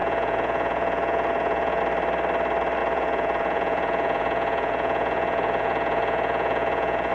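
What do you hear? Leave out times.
Film projector running behind silent home-movie reels: a steady motor whine with a higher tone above it over an even hiss, unchanging throughout.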